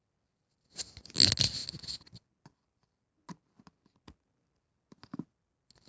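Handling noise: a burst of scraping and rustling about half a second in, lasting about a second and a half, as a phone charging cable is handled. Then a few faint clicks as a micro-USB charging plug is fitted into the LG Tribute phone's charging port.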